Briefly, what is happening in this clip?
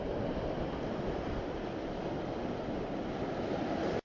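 Sea surf breaking and washing up a sandy beach, a steady rush of waves.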